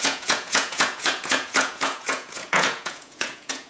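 A tarot deck being shuffled by hand, the cards snapping together in a quick even rhythm of about four a second. Near the end the rhythm breaks into a few separate snaps as cards are drawn and laid out on the table.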